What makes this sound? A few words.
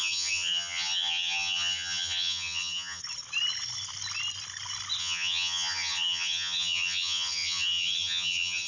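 insects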